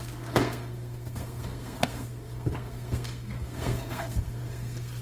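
Cardboard box being handled and opened: a few scattered knocks and scrapes of cardboard, over a steady low hum.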